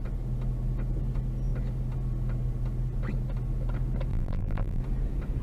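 A car's turn-signal indicator ticking steadily, about two clicks a second, over the low hum of the idling engine, heard inside the cabin. A sharper knock comes right at the end.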